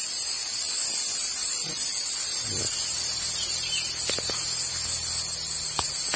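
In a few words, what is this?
insects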